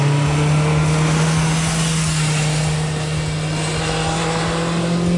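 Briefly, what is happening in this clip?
BMW S1000R's inline-four engine pulling under steady acceleration, its note climbing slowly and evenly in pitch.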